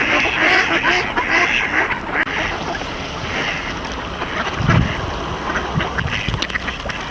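A flock of mallards quacking and calling over one another, with a single low thump about five seconds in.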